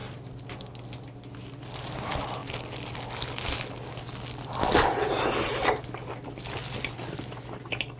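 Close-up mouth sounds of a person eating raw oysters: chewing, with one louder sound lasting about a second about five seconds in. Before that, a gloved hand picks an oyster out of a glass bowl.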